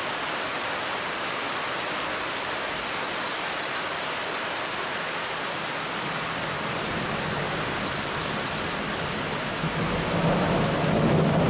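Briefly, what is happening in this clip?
Steady rain falling on trees and foliage, an even hiss.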